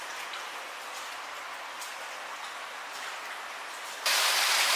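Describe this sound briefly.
Steady rushing noise of water in a narrow concrete tunnel.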